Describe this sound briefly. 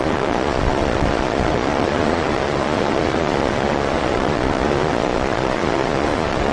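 Steady, even rush of a fast-flowing mountain river.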